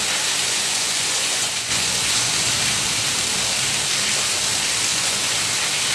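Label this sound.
hiss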